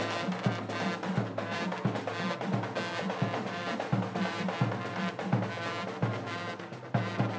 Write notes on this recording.
Traditional instruments (qraqeb, drums, trumpets), voices. Tech Note : Sony PCM-D100 internal microphones, wide position.